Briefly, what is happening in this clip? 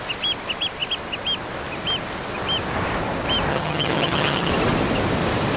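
Birds calling.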